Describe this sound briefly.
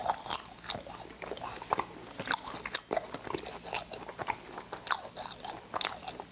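Close-miked crunching and chewing of cola-flavoured space candy, with many sharp cracks and crunches coming thick and irregular.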